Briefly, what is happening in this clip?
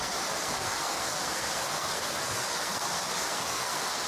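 Steady wind noise, an even rushing hiss without breaks, from wind in the trees and across the microphone.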